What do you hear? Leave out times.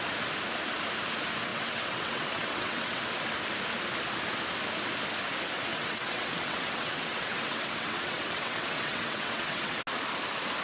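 Small forest waterfall and stream cascading over rocks: a steady rush of water. A few faint sharp clicks sound over it.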